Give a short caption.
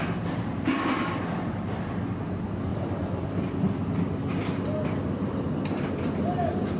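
Steady low rumble of heavy engines and street traffic.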